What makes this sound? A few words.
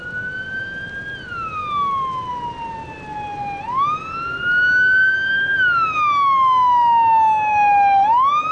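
siren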